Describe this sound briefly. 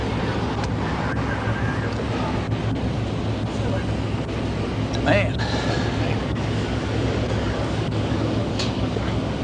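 Police car siren sweeping down in pitch, back up and holding.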